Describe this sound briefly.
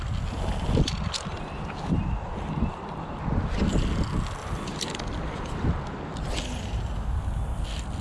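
Wind buffeting the action-camera microphone as a continuous low rumble.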